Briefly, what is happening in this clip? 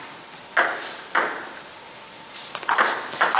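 Table tennis ball clicking off bats and the table.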